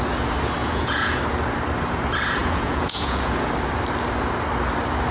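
A golf iron swung at a ball on a grass lawn, striking it with one sharp click about three seconds in. Two bird calls sound before it.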